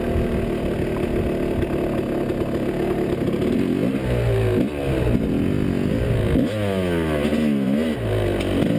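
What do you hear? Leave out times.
A 2005 Yamaha YZ250's two-stroke single-cylinder engine, heard from on board while riding, revving up and dropping back over and over under throttle and gear changes.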